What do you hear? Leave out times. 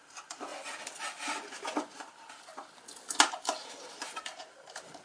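A hand scraping, rubbing and knocking around inside the empty Creative Inspire T7900 subwoofer enclosure through the driver cut-out: irregular sharp clicks and short scrapes against the wooden box and its fittings.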